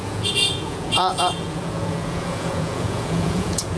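Steady low drone of a running engine, with a short spoken word about a second in.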